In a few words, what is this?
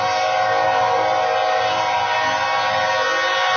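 train horn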